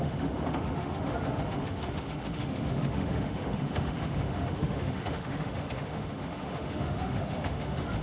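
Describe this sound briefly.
Train rolling along its track: a steady rumble with a regular clickety-clack of wheels over the rails.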